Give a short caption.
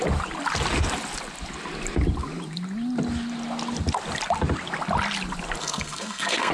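Kayak paddle strokes.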